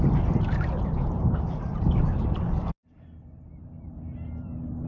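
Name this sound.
boat motor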